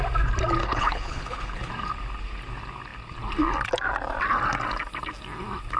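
Canyon river water flowing and splashing, with a brief knock about four seconds in.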